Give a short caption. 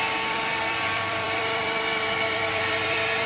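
Hydraulic power unit of a horizontal baling press, its electric motor and pump running steadily with a hum and several steady whining tones.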